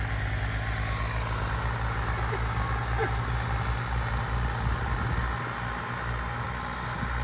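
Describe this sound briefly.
Tractor diesel engines running hard under heavy load.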